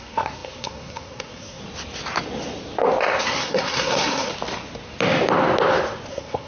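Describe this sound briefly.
Mallet tapping wooden plant-stand parts together. Scattered knocks come first.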